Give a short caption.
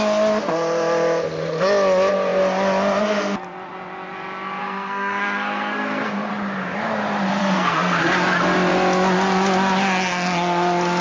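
Rally cars at full stage pace, engines revving high and falling away again and again with gear changes and lifts through a bend.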